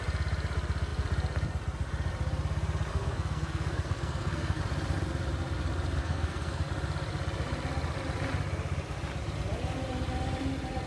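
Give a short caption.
Honda Vario 125 scooter's single-cylinder fuel-injected engine running after a rebuild with a new piston and rings and an oversize bore.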